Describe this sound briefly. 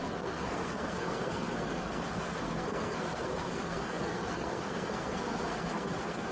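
Small waterfall pouring over a rock step into a pool: a steady rush of falling water.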